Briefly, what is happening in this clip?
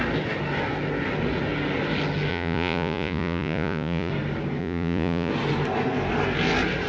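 Engines of several offshore racing powerboats running at speed, heard as a steady, loud drone.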